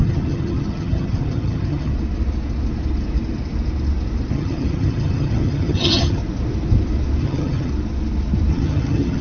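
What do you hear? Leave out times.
Steady low rumble inside a car stopped at an intersection.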